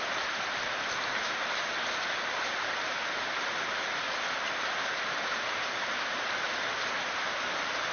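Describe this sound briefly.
Heavy rain falling steadily on leafy trees, an even hiss that holds at one level throughout.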